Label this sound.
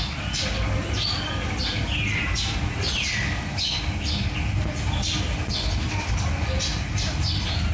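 animal call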